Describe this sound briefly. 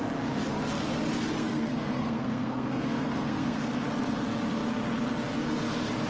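A field of stock cars racing around a short oval, their engines running hard in a steady, loud din.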